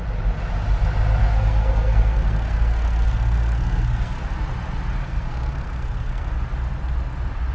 all the mornings of the ... - jul 29 2013 monday 07:20